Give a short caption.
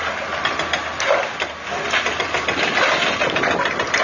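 Street traffic noise with vehicle horns honking and heavy engines running.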